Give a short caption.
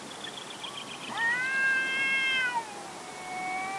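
Two domestic cats caterwauling at each other in a territorial standoff. Long, drawn-out yowls rise and fall in pitch, with a lower, steadier wail between the two loudest.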